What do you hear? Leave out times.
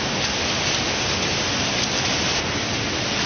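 A blade chopping into green bamboo stalks.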